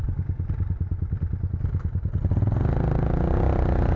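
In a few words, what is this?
motorcycle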